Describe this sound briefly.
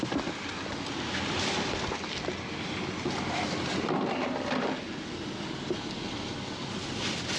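Paper grocery bags rustling and packages knocking as groceries are handled and loaded into a portable fridge.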